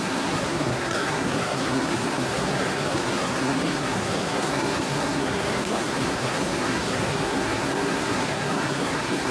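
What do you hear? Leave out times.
Steady rushing of a flowing stream, with a few faint clicks.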